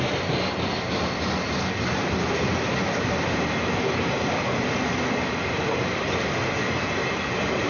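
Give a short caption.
A long rake of grain hopper wagons rolling past on the rails, a steady loud rush of wheel and rail noise with a thin, high, steady squeal running through it from the wheels.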